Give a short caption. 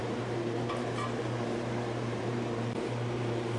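A steady machine hum, a low drone with even overtones that holds level throughout, with a few faint clicks of metal parts being handled.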